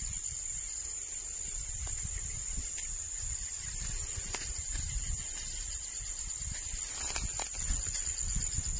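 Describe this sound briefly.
Steady, high-pitched buzzing of insects that runs on unbroken, with a low rumble underneath and a few faint clicks.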